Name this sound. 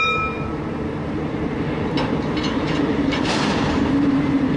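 steel clang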